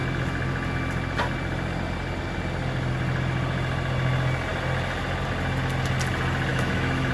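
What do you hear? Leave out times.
LS XR3135 compact tractor's three-cylinder diesel engine running steadily as the tractor drives forward with its front loader.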